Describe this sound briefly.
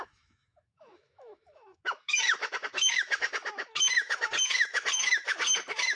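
A pair of grey francolins (grey partridge, 'teetar') calling. Soft falling notes come first.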